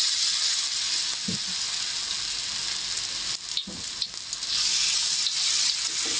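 Cabbage-and-carrot fritter batter frying in hot oil in a metal wok: a steady, loud sizzle. A few soft knocks of the spatula come through it as more batter is spooned in.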